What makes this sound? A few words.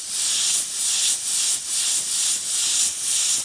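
airbrush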